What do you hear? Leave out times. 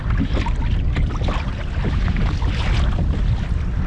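Strong wind buffeting the microphone with a steady low rumble, while choppy waves slap and splash against the kayak's hull in short, irregular hits.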